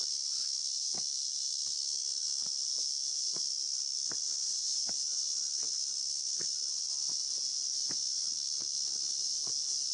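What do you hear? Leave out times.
A dense chorus of summer insects, a steady high-pitched drone that does not let up. Under it, faint irregular taps of footsteps climbing stone steps.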